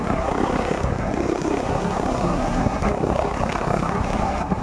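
Turbine helicopter close overhead at low height, its rotor and engines running loud and steady.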